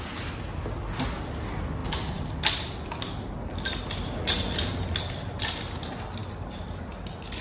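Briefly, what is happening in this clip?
Metal clanks, creaks and knocks from an engine hoist (cherry picker) lowering a 1UZ V8 engine into a Nissan S14's engine bay.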